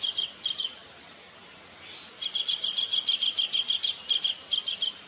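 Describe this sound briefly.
Collared kingfisher calling.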